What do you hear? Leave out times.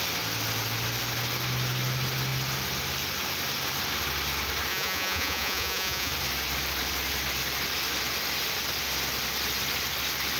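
Heavy rain pouring down onto pavement in a steady hiss.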